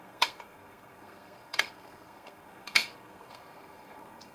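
Three sharp clicks, spaced more than a second apart, as the projector's air filter frames are handled and pulled out.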